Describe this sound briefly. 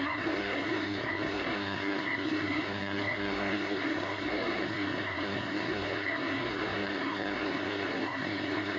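Shortwave radio receiving the WWV time signal on 15 MHz.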